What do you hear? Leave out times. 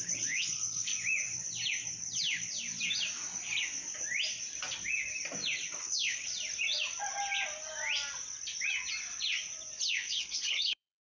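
Many birds chirping and twittering in quick, overlapping calls over a steady high buzz.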